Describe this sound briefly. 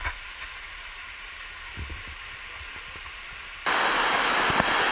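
Waterfall water rushing over rock as a steady hiss, its level jumping abruptly up and down several times.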